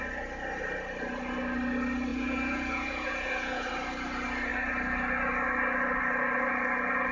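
A small engine running steadily, a constant hum of several fixed tones that grows a little louder about a second in.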